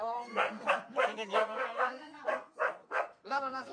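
A dog barking repeatedly in short, quick barks, with people's voices around it.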